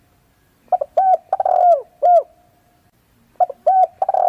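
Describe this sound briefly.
Spotted dove cooing.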